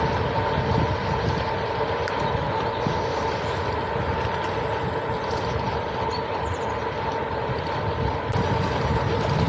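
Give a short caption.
Riding noise from a loaded touring bicycle: tyre rumble and wind on the handlebar-mounted microphone.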